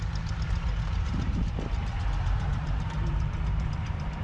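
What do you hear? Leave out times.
Perkins A3.152 2.5-litre three-cylinder diesel engine of a 1961 Massey Ferguson 35 tractor idling steadily.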